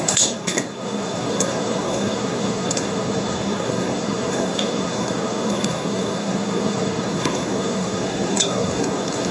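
Kitchen scissors cutting through a cooked crab's shell with one sharp snap about half a second in, then scattered small clicks and cracks as the shell is picked apart by hand, with a second sharp crack near the end. A steady low hum runs underneath.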